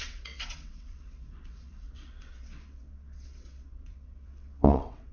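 Spoon scraping and clinking against a glass mixing bowl as thick fibre-bread dough is scooped out, with a single loud knock about four and a half seconds in.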